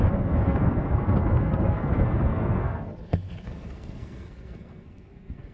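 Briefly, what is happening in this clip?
Wind rushing over the GoPro Fusion's microphone as it speeds along a Wiralcam motorised cable cam, together with the cable cam's electric motor.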